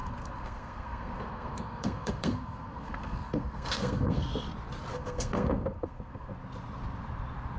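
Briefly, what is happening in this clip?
Claw hammer driving a tacking nail through a plywood valley board into a timber roof truss: a run of sharp strikes.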